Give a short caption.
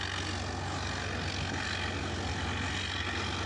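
Propeller engine of a light single-engine aircraft flying past low.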